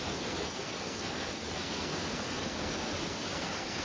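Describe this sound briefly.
Steady roar of white water from the Salto de Eyipantla waterfall and the rapids below it, an even rushing noise that holds at one level throughout.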